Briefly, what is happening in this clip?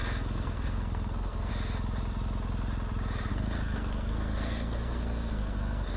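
Dirt bike engine running at low speed along a rough trail, the revs rising and falling a little with the throttle.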